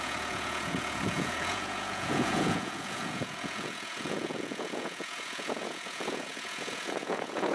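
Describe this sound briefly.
Kubota B7800 tractor's diesel engine running, driving a three-point-hitch post hole auger boring into the ground.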